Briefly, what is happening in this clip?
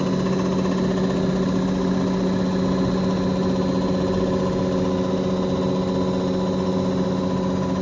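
Milling machine running steadily with a large face-milling cutter head taking a light skim pass of about 0.01 mm across the mating face of a Mercury Verado outboard crankcase cap. The sound is an even, constant machine hum with no rise or fall.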